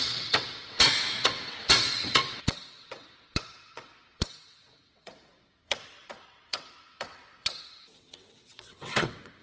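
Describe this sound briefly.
Hammer strikes on aluminium window-screen frame profiles during assembly.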